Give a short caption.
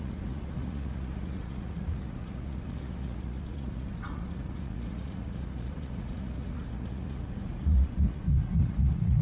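A 40 ft steel yacht's engine running steadily while the boat motors along, a low even rumble.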